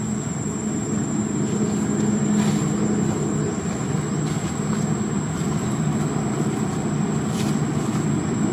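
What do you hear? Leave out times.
Outdoor ambience.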